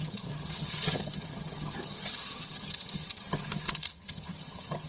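Steaks searing on the grate over a very hot charcoal fire: a steady sizzle with charcoal crackling, and a few sharp clicks in the second half as steel tongs lift and turn a steak on the grate.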